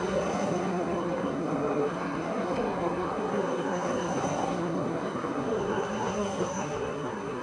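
Bernmobil city tram passing close by: a steady rumble of wheels on the rails with thin, steady high whines above it, easing slightly near the end.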